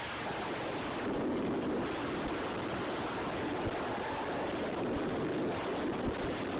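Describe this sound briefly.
Mazda RX-8's two-rotor rotary engine driven hard at high revs, heard from inside the cabin.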